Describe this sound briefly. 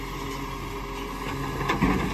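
Iveco side-loading garbage truck running at the kerb while its hydraulic arm lifts and tips wheelie bins, with a steady hum and several sharp clanks as the bins are shaken out.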